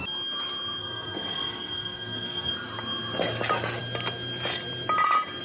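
Steel shovel scraping through loose foundry molding sand and tipping it into a steel casting flask, in a few short scrapes and knocks, over a steady high-pitched whine.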